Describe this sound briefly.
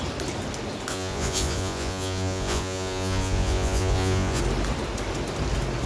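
Rain falling, heard from a window.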